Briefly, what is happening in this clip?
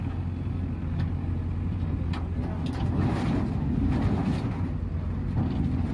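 JCB backhoe loader's diesel engine running steadily while its bucket crunches through corrugated metal sheets and timber, with repeated clattering crashes of sheet metal throughout.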